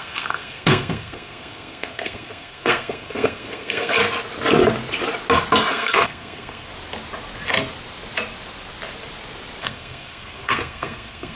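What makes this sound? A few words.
drill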